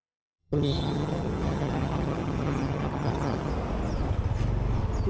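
Motorcycle engine running with a steady low pulsing, cutting in abruptly less than a second in after silence, heard from a camera on the bike.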